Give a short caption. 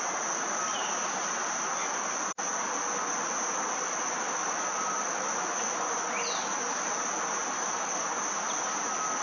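Insects trilling steadily in one unbroken high-pitched tone over a constant background hiss.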